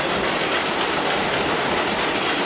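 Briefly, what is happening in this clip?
R188 subway train on the 7 line pulling out and accelerating away.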